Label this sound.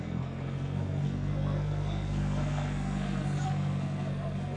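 vehicle engine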